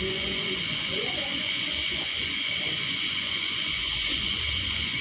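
Oxygen-LPG torch flame hissing steadily while it melts copper wire.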